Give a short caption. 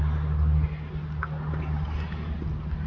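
Steady low rumble of wind buffeting a phone's microphone, with a few faint ticks from footsteps and handling as someone climbs a wooded slope.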